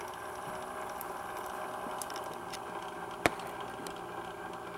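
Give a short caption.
Steady hissing and bubbling from a small copper vertical model boiler under steam, with scattered light clicks.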